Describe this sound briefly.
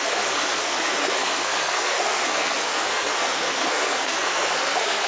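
A creek running: a steady, even rush of flowing water.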